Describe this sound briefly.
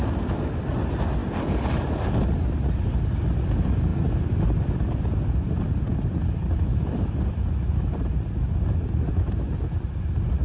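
Strong, gusty tropical-storm-force wind buffeting the microphone with a loud, deep rumble.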